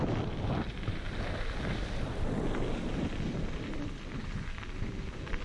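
Wind buffeting the microphone of a camera on a mountain bike riding a gravel trail, mixed with the tyres crunching over gravel and many small knocks from the bike.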